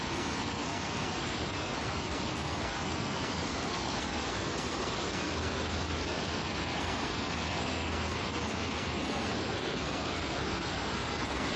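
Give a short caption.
Steady rush of river rapids on the James River, an even, unbroken sound of fast water.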